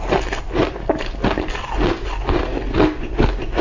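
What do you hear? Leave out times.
Close-miked crunching and chewing of big mouthfuls of soft crushed ice: a fast, unbroken run of crisp crunches.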